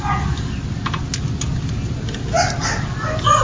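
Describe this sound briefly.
Light metal clicks and clinks of a drum-brake shoe being fitted onto the backing plate around the wheel hub, over a steady low background hum.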